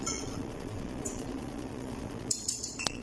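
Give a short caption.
Spoons and forks clinking against bowls and plates while eating: a couple of light clinks early.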